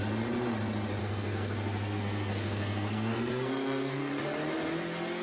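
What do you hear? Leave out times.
Turbocharged B20 VTEC four-cylinder of a drag-race Honda Integra on a hub dyno, making a full-throttle tuning pull under boost. It runs steadily with one short blip.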